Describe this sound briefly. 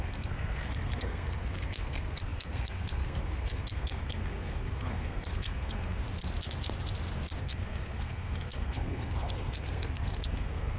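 European hedgehog eating from a food dish.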